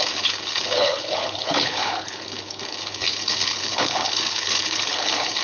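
Oil heating in a nonstick frying pan, sizzling steadily over leftover bits of tomato, with a few sharp clicks.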